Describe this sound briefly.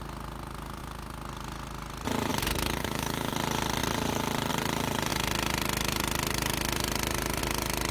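Toro Power Max 828 two-stage snowblower's engine running steadily under load as it cuts through deep, heavy wet snow.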